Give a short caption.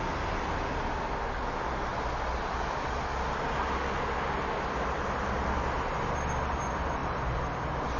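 Busy city street traffic: a steady wash of passing vehicles and engine rumble.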